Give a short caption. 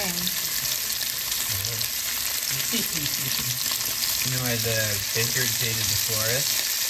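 Sliced chicken apple sausage sizzling in hot oil in a nonstick pan, a steady frying hiss, with a wooden spoon stirring the pieces at times.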